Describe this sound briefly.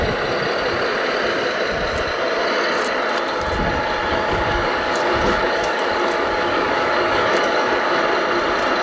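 Radio-controlled model wheel loader working in gravel: a steady whine of its motors and hydraulics.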